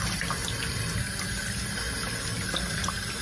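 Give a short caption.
Water running and splashing in a stainless steel kitchen sink as a puppy is washed.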